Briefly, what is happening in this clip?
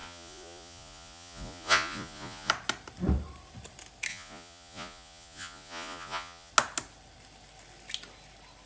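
Eggs being cracked one after another against a bowl: a run of sharp taps and shell cracks.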